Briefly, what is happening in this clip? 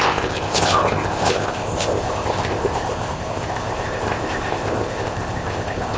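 Fast-flowing mountain stream below a waterfall, rushing steadily.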